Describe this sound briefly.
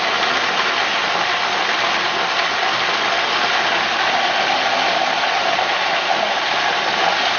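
Cuisinart food processor switched on and running steadily, its blade chopping fresh basil leaves into a thick aioli.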